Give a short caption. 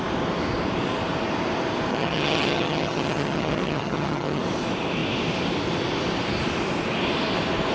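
Airbus A380's four Rolls-Royce Trent 900 turbofans climbing out after take-off.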